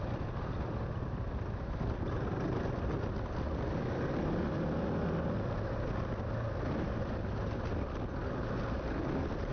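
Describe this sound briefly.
Enduro dirt bike engine running steadily at race speed.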